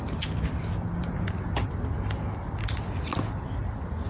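A few faint, sharp clicks and ticks from a new spark plug being handled in the fingers, the loudest about three seconds in, over a low steady hum.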